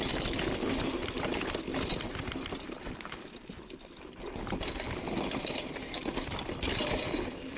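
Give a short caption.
Mountain bike riding down a dirt downhill trail: a rushing rumble of wind and tyres, with the bike rattling and sharp knocks over bumps.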